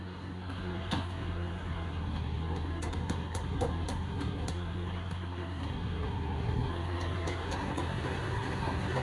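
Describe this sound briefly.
Komatsu mini excavator's diesel engine running steadily, its note shifting now and then as the hydraulic arm and bucket work. Short sharp knocks sound at scattered moments throughout.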